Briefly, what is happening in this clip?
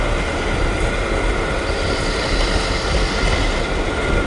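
Goods train: a loud steady rumble with a steady high whine held over it.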